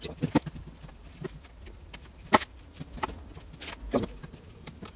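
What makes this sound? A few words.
piston rings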